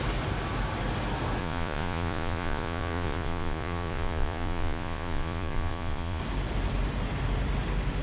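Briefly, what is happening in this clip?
Steady low rumble of idling diesel semi-truck engines.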